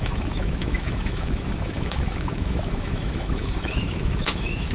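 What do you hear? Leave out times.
Bonfire of logs burning with a steady low rush and sharp, loud pops of wood, five of them spread through. Four short bursts of rapid, high-pitched ticking come in between the pops.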